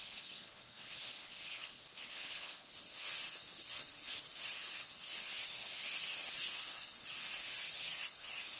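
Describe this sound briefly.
Low steady electrical hum.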